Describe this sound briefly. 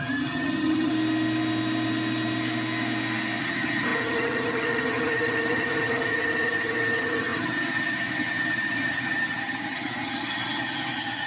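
Bandsaw motor coming up to speed.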